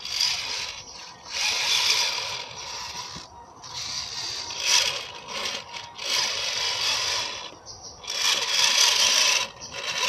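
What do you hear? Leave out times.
Homemade RC Jeep Rubicon crawler's electric motor and geared drivetrain running in uneven spurts as it crawls, with scraping over the track.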